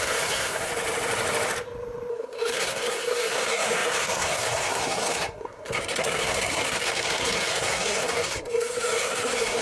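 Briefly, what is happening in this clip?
Electric wood lathe running with a steady hum while a turning tool cuts into the spinning wood with a rough, scraping chatter.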